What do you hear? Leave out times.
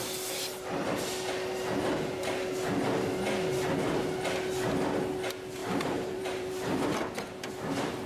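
Metalworking shop noise around a flywheel punch press stamping metal lock faceplates.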